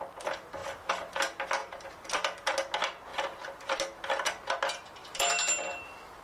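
Light metal clinks and rattles as the filler cap is unscrewed by hand from the petrol tank of a 1937 Lister D engine, then one louder metallic clank, about five seconds in, that rings briefly.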